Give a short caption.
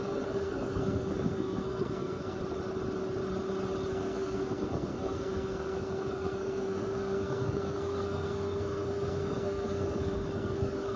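Electric motorbike running on Makita tool batteries, riding at a steady speed: one steady motor whine over a rough low rumble of road and wind noise.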